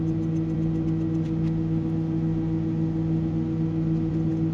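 A steady, low-pitched machine hum with overtones, unchanging throughout, with a few faint light ticks.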